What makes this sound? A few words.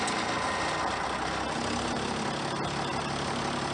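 truck engine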